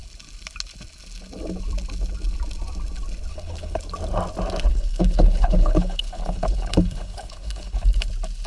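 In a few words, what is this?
speargun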